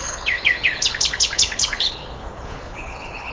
Suchy Las, field track - bird in action
a bird chirping away in a tree. i was able to hear it from a great distance and was determined to find it. since it didn't stop the call i tracked it within a few minutes.
Polska, European Union